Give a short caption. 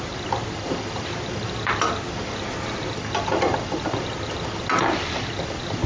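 Light, irregular metal clicks and taps from small steel parts of a lathe's chromed ball-crank handle being fitted by hand with pliers.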